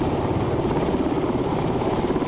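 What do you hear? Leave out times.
Rescue helicopter hovering low overhead, its rotor giving a steady, rapid beat over the whine of the engine.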